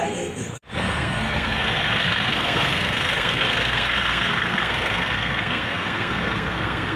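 A steady low rumbling noise starting abruptly after a cut about half a second in, even and unbroken to the end. Before the cut, a brief voice.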